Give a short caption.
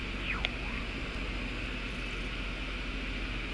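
Microlight aircraft engine and propeller running steadily, heard from inside the cockpit.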